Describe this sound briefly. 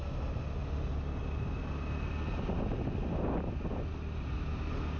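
A vehicle engine running steadily on the move, a low constant hum under road and wind noise.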